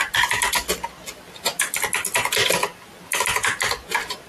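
Typing on a computer keyboard: quick runs of key clicks in three bursts, with short pauses between them.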